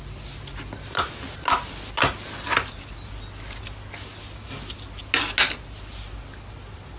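Thick slime being pressed and pinched by fingers, giving off short, sharp pops and clicks: four spread over a couple of seconds, then two close together near the end.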